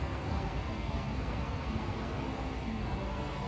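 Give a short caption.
Hot-air rework gun blowing a steady rush of air onto a circuit board, heating solder joints to lift off a component.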